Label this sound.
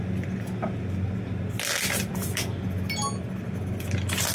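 paper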